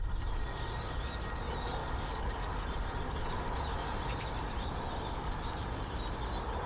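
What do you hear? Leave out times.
Outdoor background rumble that swells and fades.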